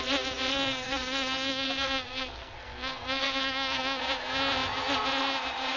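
A steady buzzing tone, like an insect's buzz, with a fixed low pitch and wavering upper overtones. It dips in level a little over two seconds in, then carries on.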